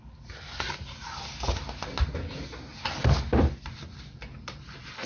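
Hardcover picture book being handled as a page is turned: faint paper rustling, two sharp knocks a little past halfway, then a few light taps.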